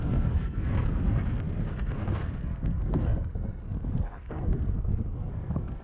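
Wind buffeting a GoPro's microphone while skiing down through deep powder, over the rushing hiss of skis through the snow; the noise rises and falls without a break.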